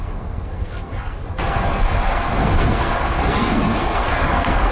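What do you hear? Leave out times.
Wind rushing over a helmet-mounted action camera's microphone while riding a bicycle, a steady low rumble with hiss.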